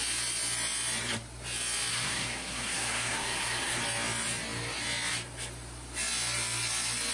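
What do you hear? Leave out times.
Bench buffer running with a cloth buffing wheel, its motor humming steadily while a stabilized-wood knife handle is pressed against the spinning wheel with a steady hiss.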